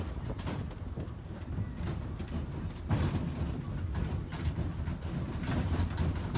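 Mini train moving along, with a steady low rumble and irregular clacks and rattles.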